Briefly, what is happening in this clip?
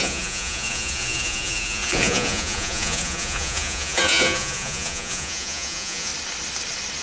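Matar paneer gravy sizzling in a pan while a spoon stirs it, with several sharp clinks of the spoon against the pan.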